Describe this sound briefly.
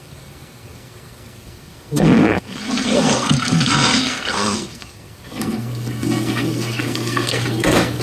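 A toilet flushing.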